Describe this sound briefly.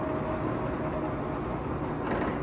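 LeBlond sliding bed engine lathe running with its large chuck spinning.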